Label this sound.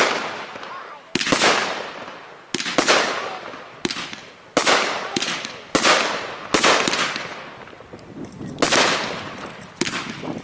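fireworks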